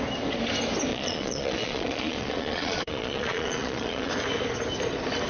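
Milk squirting in rhythmic streams from a cow's teats into a steel pot of frothy milk as she is hand-milked, about two squirts a second. Birds chirp in the background.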